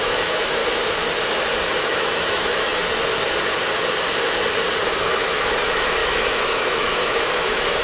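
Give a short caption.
Steady rushing air from an electric blower driving up at a long-sleeved cotton T-shirt, with the fabric fluttering in the airflow. The rush holds at one even level throughout.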